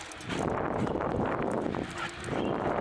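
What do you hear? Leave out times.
Wind rushing over the microphone and road noise from a moving bicycle, with sounds from a dog running alongside.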